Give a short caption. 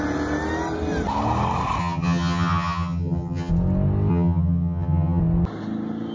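Performance car engines revving hard in a string of short cuts, the pitch climbing and falling.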